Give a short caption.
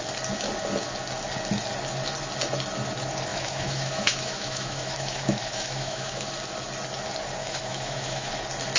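Boiled, peeled eggs frying in hot oil in a nonstick pan: a steady gentle sizzle with scattered small crackles and a few sharper spits, over a steady low hum.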